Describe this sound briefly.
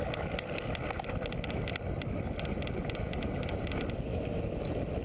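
A mountain bike running fast down a dirt downhill trail, heard from the GoPro mounted on it: a steady rush of wind on the camera's microphone and knobby tyre rumble, with constant sharp rattles and knocks as the bike hits bumps.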